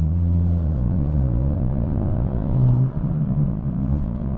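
BMW M2's N55 turbocharged straight-six engine under way, heard from inside the cabin. The engine note climbs steadily, then drops briefly about three seconds in and carries on at a lower pitch.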